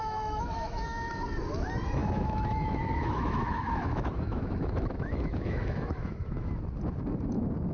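Riders screaming on a launched roller coaster at speed over heavy wind rush on the microphone. There are long held screams through the first half and another rising scream later.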